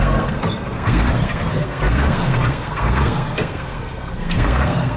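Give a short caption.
Tata S-model 4x4 truck's diesel engine heard from the open cab.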